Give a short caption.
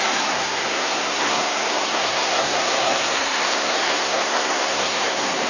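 Water rushing and splashing out of a burst underground water main, a loud steady torrent as it surges up through the yard and floods it.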